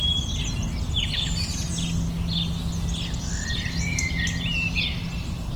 Friedhof Columbiadamm, Berlin, Deutschland - cemetery, spring ambience
cemetery, Friedhof Columbiadamm, Alter Garnisonsfriedhof, spring ambience, many bird live here.
(Sony PCM D50, DPA4060)
Berlin, Germany, 19 April 2019, 08:50